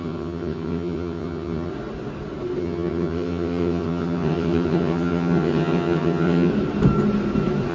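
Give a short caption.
Steady hum of a running plastic-pipe extrusion line.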